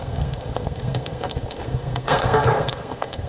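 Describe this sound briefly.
Wood kindling fire burning in the firebox of a masonry wood stove.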